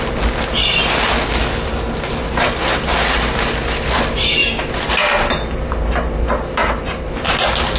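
Plastic bread bag crinkling and rustling as slices of bread are handled, with light taps and clinks of food being set on a china plate. One sharper clack, the loudest sound, comes about halfway through.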